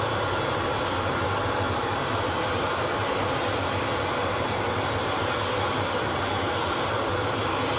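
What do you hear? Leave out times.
Aircraft engine running steadily at a loud, constant level, a dense even roar with a faint high whine and no change throughout.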